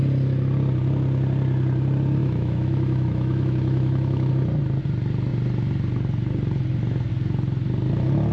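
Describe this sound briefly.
Can-Am Spyder motorcycle engine, a Rotax 1330 inline three-cylinder, running at a steady cruise with a steady drone.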